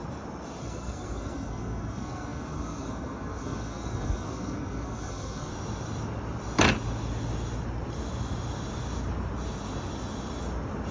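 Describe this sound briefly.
A Meitetsu 1000-series Panorama Super electric train stands at the platform with its equipment running.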